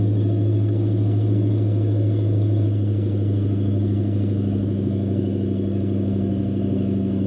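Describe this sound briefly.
2003 SVT Mustang Cobra's supercharged 4.6-litre V8 cold-started after sitting a few days.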